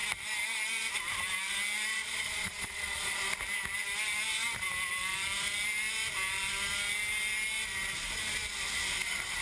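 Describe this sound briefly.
TM K9c 125cc two-stroke shifter kart engine at racing speed, heard from the driver's seat, its pitch climbing and falling again and again as it is revved out through the gears and backed off for corners.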